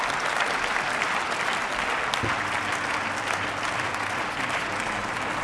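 Members of parliament applauding, many hands clapping steadily.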